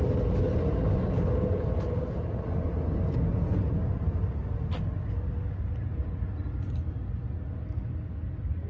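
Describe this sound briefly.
Amtrak passenger cars rolling past close by: a steady rumble of steel wheels on rail, with scattered faint clicks.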